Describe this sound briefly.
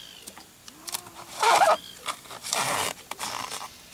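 Nylon shooting line being handled and wrapped along a wooden speargun.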